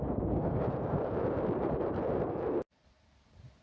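Wind buffeting the camera microphone on an open, high observation deck: a loud, rough rumble. It cuts off abruptly just under three seconds in, leaving quiet indoor room tone.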